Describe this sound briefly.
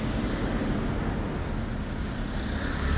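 Road traffic: several cars passing one after another, each swelling and fading, over a steady background rumble.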